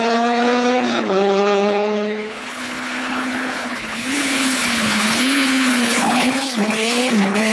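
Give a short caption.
Suzuki Swift rally car's engine revved hard through tight corners, its pitch climbing and dropping again and again as the driver accelerates, lifts and changes gear, with tyres squealing on the tarmac.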